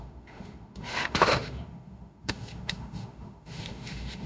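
Eating noises in a car: a short rustle about a second in and two sharp clicks near the middle, over a low steady hum.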